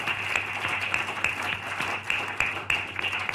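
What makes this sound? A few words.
applause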